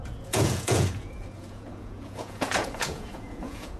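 Knocks and thuds of a large plastic wheelie bin and its lid being handled as the rubbish is put out. There are two loud knocks close together under half a second in, a few softer knocks in the middle, and another loud knock near the end.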